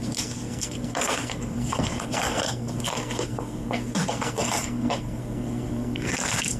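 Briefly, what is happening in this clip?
Thin clear plastic blister packaging crinkling and crackling in irregular bursts as hands pull small plastic toy accessories out of it, with a quieter stretch in the latter half.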